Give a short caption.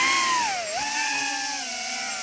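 Tinyhawk 2 micro quadcopter's four small brushless motors whining.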